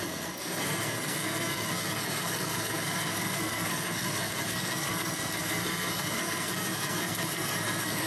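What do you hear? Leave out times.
Lego Technic motor driving a plastic twin-cam engine model and gearbox, a steady whir of plastic gears and moving parts.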